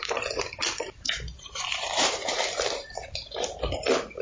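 Close-miked chewing of a French fry, with irregular crunches and sharp mouth clicks.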